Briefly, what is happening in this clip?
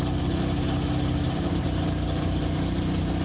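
Steyr-Puch air-cooled flat-twin engine of an Invacar Model 70 running steadily, heard from inside the cab, freshly started in sub-freezing cold on thick oil.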